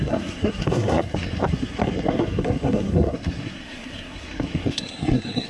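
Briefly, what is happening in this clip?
Wind buffeting the microphone over the rumble of e-bike tyres on a rough dirt trail, with frequent knocks and rattles as the bike jolts over bumps.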